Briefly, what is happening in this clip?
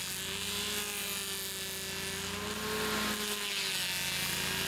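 Bandit stump grinder with a Kohler Command engine running hard while its cutter wheel chews into a tree stump, over a constant rasp of wood being ground. The engine note sags and recovers again and again as the wheel bites in under load.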